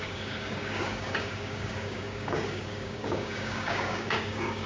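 Wooden spatula stirring a sauce in a metal frying pan, with a few soft knocks and scrapes of the spatula against the pan.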